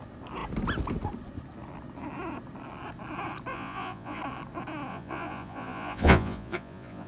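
Guinea pig making a run of short, pitched whining squeals, about two a second, the protest call of a squabble over hammock space. A single sharp knock sounds about five and a half seconds in.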